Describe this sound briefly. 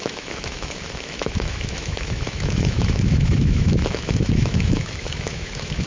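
Rain falling steadily, with sharp ticks of single drops landing close by over a continuous patter. A low rumble swells and fades several times.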